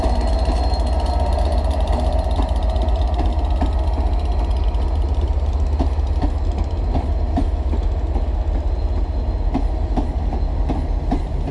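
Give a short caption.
Class 67 diesel locomotive with its V12 two-stroke engine running as it hauls a rake of passenger coaches slowly past, a steady low rumble throughout.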